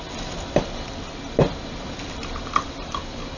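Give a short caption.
Mostly quiet, with faint scattered clicks and light knocks from a metal cocktail shaker, ice and a glass being handled as the cocktail is strained into the glass.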